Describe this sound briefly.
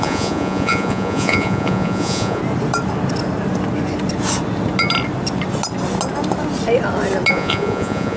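Pairs of kettlebells knocking together as they are cleaned and jerked overhead: short, sharp clinks at irregular intervals, a few of them loud, over a steady low hum.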